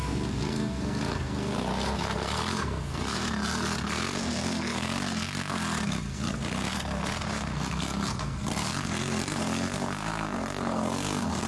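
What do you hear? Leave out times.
ATV engine running hard and revving, its pitch rising and falling repeatedly over a steady low rumble.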